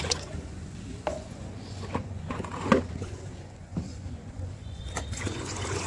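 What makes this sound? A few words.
pouring water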